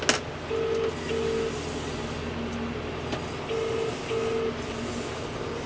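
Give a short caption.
British-style telephone ringing tone from a phone as a call is placed.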